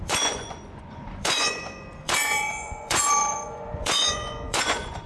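Six 9mm shots from a Canik TP9 SF Elite pistol, fired in a steady string less than a second or so apart, each followed by the ringing clang of a steel target being hit.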